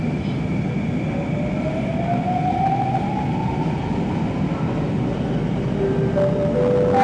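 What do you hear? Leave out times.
Singapore MRT electric train pulling away from a station and speeding up into the tunnel: the motors' whine rises in pitch early on.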